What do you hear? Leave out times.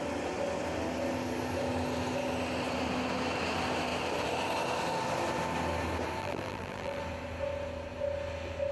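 Kanto Railway KiHa 2200-series diesel railcar running on the line.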